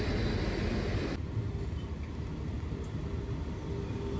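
Rumble and wheel noise of a moving passenger train, heard at an open coach door, with another train passing close by on the next track. The high hiss drops away abruptly about one and a half seconds in, while the low rumble carries on.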